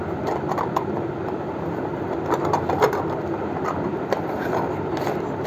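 Steady low background hum of room noise, with a few faint clicks from handling.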